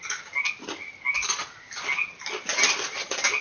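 Crunchy corn nuts being chewed: a quick, irregular run of crisp crunches, roughly three a second.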